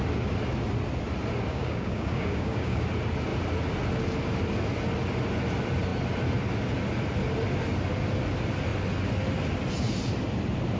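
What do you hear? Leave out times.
Ashok Leyland diesel bus engine and road noise heard from the driver's cabin, a steady loud drone while cruising through a road tunnel.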